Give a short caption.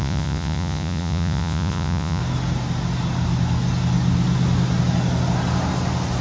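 A steady low engine hum.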